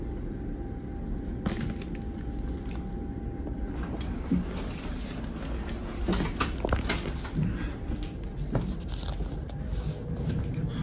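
Steady low rumble inside an NJ Transit Comet passenger railcar, with scattered clicks, knocks and rattles as someone walks through the car past the seats, thickest in the middle of the stretch.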